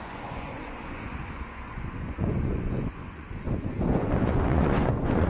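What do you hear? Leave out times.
Road traffic: car engines running and passing, with a low engine hum coming and going.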